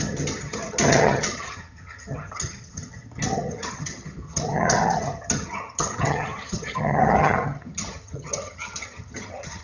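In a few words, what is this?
dog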